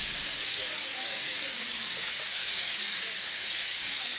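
Loud, steady hiss like static, with faint voices audible underneath.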